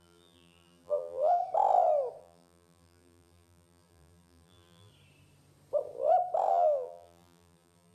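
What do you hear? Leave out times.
Spotted dove cooing.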